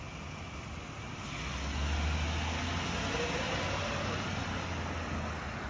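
Police car pulling away and driving off, its engine and tyre noise swelling about one and a half seconds in as it accelerates, with a steady low rumble.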